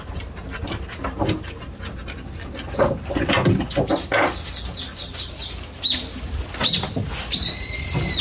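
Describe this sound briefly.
A dog gnawing a hard chew: irregular sharp clicks and crunches.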